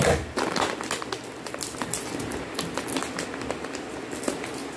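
Clear plastic snack bag crinkling as crispy fried chicken-intestine chips are poured out of it onto a plate. A louder rustle comes first, with a sharp click about half a second in, then many light, scattered ticks of the chips.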